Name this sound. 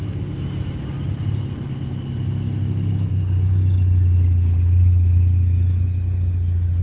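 engine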